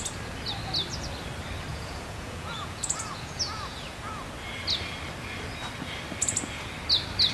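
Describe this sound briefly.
Wild songbirds calling over steady outdoor background noise: scattered short high chirps and quick falling whistled notes.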